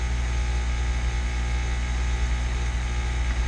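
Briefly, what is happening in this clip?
Steady electrical mains hum with a stack of overtones, with a few faint clicks.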